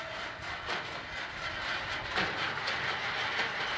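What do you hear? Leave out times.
Construction material hoist running on its lattice mast.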